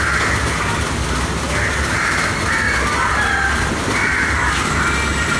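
Crows cawing several times, faint, over a steady low hum.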